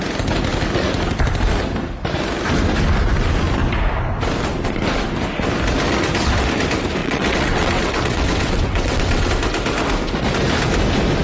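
Dense, continuous gunfire: rapid shots and machine-gun bursts running together like a firefight, with one louder crack about a second in.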